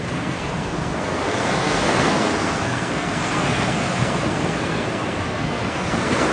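Surf washing against a sea wall, swelling about two seconds in and again near the end, with wind buffeting the microphone.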